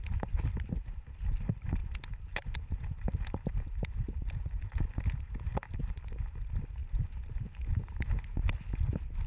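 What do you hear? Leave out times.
A running dog's strides jolting the GoPro strapped to its Fetch harness: a steady run of thumps and knocks over a low rumble.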